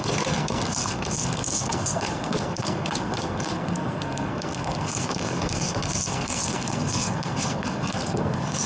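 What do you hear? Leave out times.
Wire balloon whisk beating a thick labneh and cream cheese mixture in a stainless steel bowl: the wires tick and scrape rapidly against the metal.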